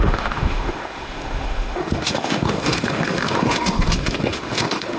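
Horse hooves clopping on a rocky trail: irregular sharp clicks and knocks that start about one and a half seconds in and keep going.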